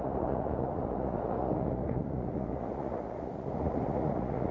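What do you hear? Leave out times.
Wind rushing over the microphone of a camera on a paraglider in flight: a steady, loud, low rush of airflow noise.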